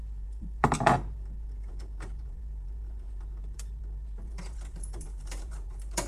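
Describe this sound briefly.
Scattered light clicks and plastic rattles of wires and cables being pressed into the plastic clips and guides of a laser printer's chassis.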